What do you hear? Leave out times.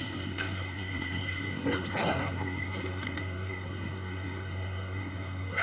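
Komatsu hydraulic excavator's diesel engine running steadily while digging.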